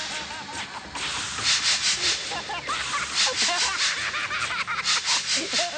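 A rapid, breathy cackling laugh, pulsing about five times a second, with squeaky rising and falling voice sounds mixed in.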